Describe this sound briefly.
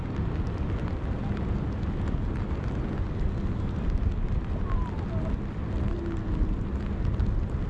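Steady rain falling, with wind noise rumbling on the action camera's microphone and the small ticks of raindrops hitting it.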